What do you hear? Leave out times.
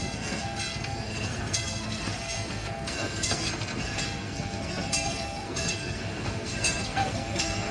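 Southern Pacific passenger coaches rolling slowly past, the wheels clicking at regular intervals over the rail joints above a steady rumble.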